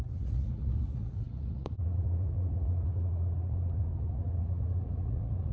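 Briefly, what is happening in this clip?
Steady low drone of a car's engine and tyre noise heard from inside the cabin while driving.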